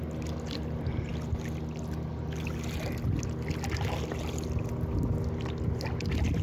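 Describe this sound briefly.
Water splashing and trickling around an inflatable kayak as it is paddled.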